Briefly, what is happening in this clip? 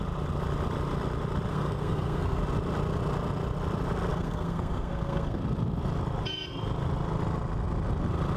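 Small motorcycle engine running steadily while riding through town traffic, with constant road and wind noise.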